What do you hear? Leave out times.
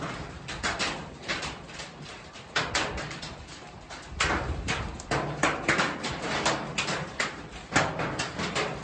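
Golf-ball-size hailstones falling and striking hard surfaces.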